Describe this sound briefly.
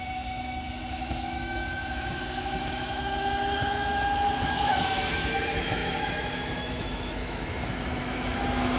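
Red Slovenian Railways passenger multiple unit running in along the platform, getting louder as it comes near and passes. Its running noise carries several whining tones that drift slowly in pitch.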